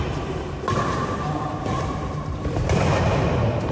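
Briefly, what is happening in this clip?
Badminton rally.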